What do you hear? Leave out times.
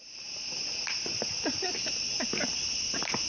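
A rainforest insect chorus fades in: a steady high shrill drone.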